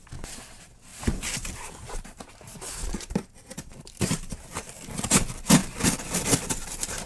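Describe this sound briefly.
Cardboard inner cases being pulled out of a cardboard shipping case: cardboard scraping and sliding against cardboard, with knocks and rustles at irregular intervals.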